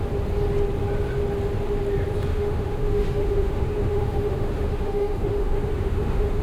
At the Narita Airport Terminal 2 - a repeated automatic female voice announcement at the moving staircase.
Voices of passing by passengers.
international city scapes - topographic field recordings and social ambiences
28 June 2011, ~18:00